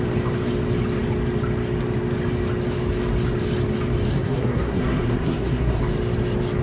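Small paint roller rolling wet paint over an aquarium's glass panel, a sticky rubbing crackle, over a steady hum.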